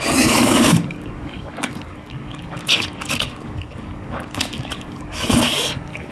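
Spicy Korean instant noodles being eaten with chopsticks close to the microphone: two loud noisy stretches of about a second, near the start and near the end, with chewing and a few small clicks between.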